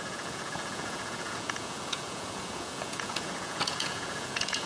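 Light, scattered clicks and taps of a screwdriver and a plastic switch cover plate as the plate is worked off a wall switch box, more of them in the second half, over a steady background hiss.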